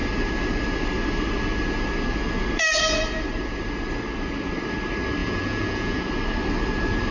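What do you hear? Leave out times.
TEP70BS diesel passenger locomotive's engine rumbling as it approaches, growing steadily louder.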